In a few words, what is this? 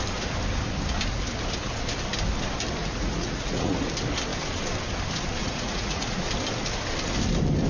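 rain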